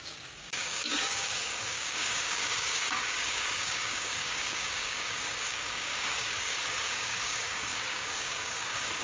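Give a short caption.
Vegetables stir-frying in a wok over a wood fire: a steady sizzle with occasional sharp clicks of the spatula against the pan.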